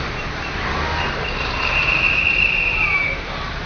內湖區港富里, Taipei City - Traditional Festivals
Traditional Festivals, Distance came the sound of fireworks, Traffic Sound
Please turn up the volume a little. Binaural recordings, Sony PCM D100+ Soundman OKM II
Taipei City, Taiwan, 12 April 2014, 21:21